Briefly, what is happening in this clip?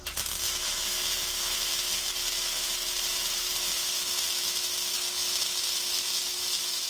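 Electric arc welder crackling as steel square tubing is tack-welded: several welds with pauses between.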